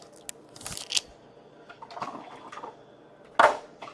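Trading cards and their packaging handled on a table: short rustles, slides and taps, with a louder rustle about three and a half seconds in.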